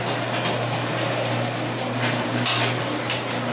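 Steady low electrical hum with an even hiss over it, and a few light knocks and rustles, one a little louder about two and a half seconds in.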